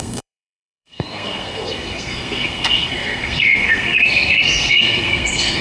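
Small birds chirping in quick runs of short, high, repeated calls over a faint outdoor background hiss, the chirps growing louder from about three and a half seconds in. The sound cuts out to complete silence for a moment just after the start.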